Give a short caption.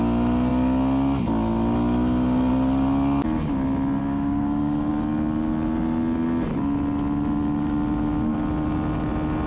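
Motorcycle engine accelerating up through the gears: the pitch climbs and steps back at each of about three shifts.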